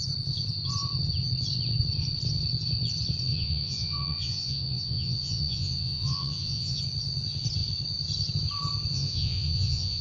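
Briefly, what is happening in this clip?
Sparrows chirping in a dense, continuous chatter over a steady high-pitched whine.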